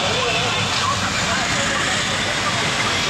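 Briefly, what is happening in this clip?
Street traffic noise, with motor scooters and vehicles passing, and indistinct voices of a crowd in the background.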